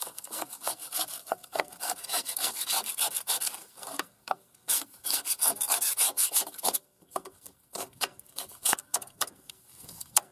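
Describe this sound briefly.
Flat metal scraper blade scraping caked grass and dirt off the underside of a Cub Cadet mower deck, in runs of quick strokes with brief pauses.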